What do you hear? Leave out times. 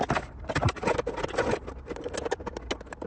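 Clear Lexan (polycarbonate) RC car body being cut out by hand: many short clicks and snips in irregular clusters as the tool works through the plastic, with brief pauses between runs.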